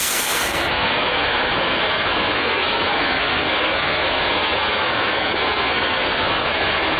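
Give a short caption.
Waterfall: water pouring and spraying down a mossy rock face, a steady rushing hiss.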